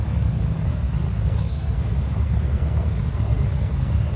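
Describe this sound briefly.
Steady low rumble of outdoor background noise.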